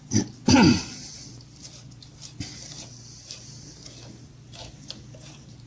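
A short breathy vocal sound, a sigh or grunt falling in pitch, about half a second in. After it come faint scattered clicks of hands handling metal engine parts over a low steady hum.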